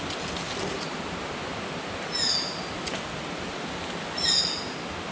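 A bird calling: two short, clear notes about two seconds apart, each ringing at several high pitches at once, over a steady outdoor hiss. A few faint ticks come in the first second.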